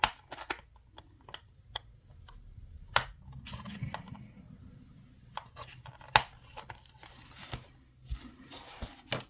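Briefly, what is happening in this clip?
Sporadic small clicks and knocks of hands working a cardboard box, piercing its side wall with a beaded craft awl.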